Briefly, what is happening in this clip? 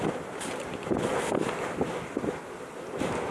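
Strong wind blowing: an even hiss with scattered short gusts buffeting the microphone.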